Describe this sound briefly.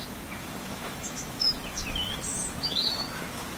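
Small birds chirping faintly, a scattering of short chirps and whistles over a low, steady background hiss.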